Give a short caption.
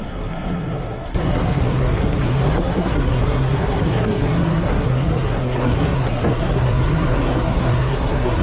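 Nissan Pathfinder R51 driving off-road over a rocky track. The engine runs at a steady low pitch under rough tyre noise on stones, with wind on the microphone.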